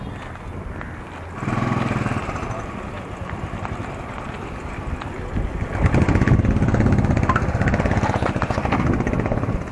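Motorcycle engine running close by, a low rumble that grows louder about six seconds in and eases near the end, with wind on the microphone.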